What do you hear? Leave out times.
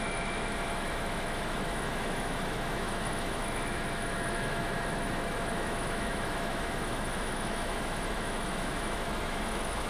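U.S. Coast Guard helicopter in flight, heard from inside the cabin: a steady, loud rumble of engine and rotor with a constant high whine running through it.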